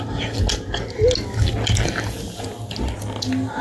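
Thick, putty-like homemade slime being squeezed and kneaded in the hands, giving irregular sticky clicks and small crackling pops.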